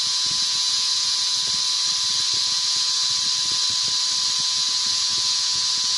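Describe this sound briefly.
Electric HVLP paint sprayer running continuously: the turbine's steady high whine and the hiss of air and spray from the gun. It is spraying warm water into a stainless steel sink until the tank runs empty.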